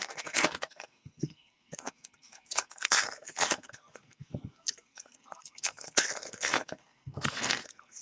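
Foil trading-card pack wrappers being torn open and crinkled by hand, in a series of short, irregular crackling bursts.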